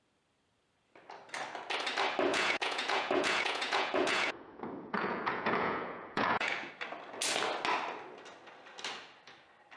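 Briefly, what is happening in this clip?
Steel and glass marbles rolling and clattering through a Gravitrax plastic marble run: a rolling rumble broken by many clicks and knocks as the balls drop, strike each other and land.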